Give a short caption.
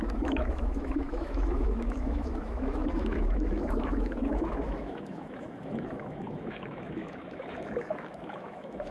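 Underwater water ambience: a steady rush of moving water that swells and fades.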